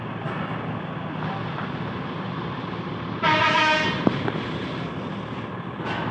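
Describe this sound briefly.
Buses idling with a steady engine rumble.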